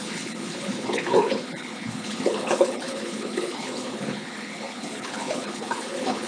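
Tap water running into a bathroom sink, with a few small splashes.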